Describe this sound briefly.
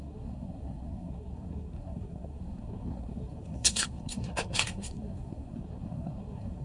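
Steady low room hum with a handful of small, sharp clicks scattered through it.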